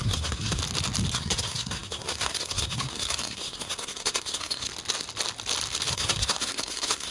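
Thin plastic bags crinkling and rustling in the hands as a bag of seasoning is opened and tipped into a bowl, a dense run of small crackles.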